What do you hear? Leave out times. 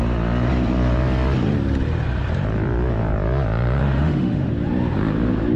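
Off-road dirt bike engine revving hard, its pitch rising and falling over and over as the rider accelerates, shifts and backs off over the bumps.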